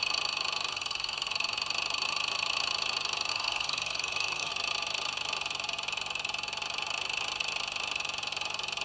cologne, eupenerstr, cellar, eggclocks
inside my former studio - recording of 2 egg clocks
soundmap nrw: social ambiences/ listen to the people in & outdoor topographic field recordings
Cologne, Germany